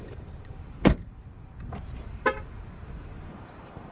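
A car door shuts with a solid thump about a second in, then a car horn gives one short chirp about two and a half seconds in, over a low steady outdoor background.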